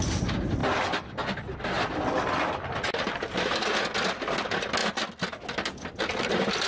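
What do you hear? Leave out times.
Irregular metallic clinking and rattling of linked machine-gun ammunition belts and gun parts being handled, over a steady background hum.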